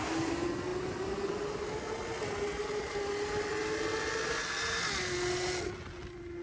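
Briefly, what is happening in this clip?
Cars accelerating flat out in a roll race.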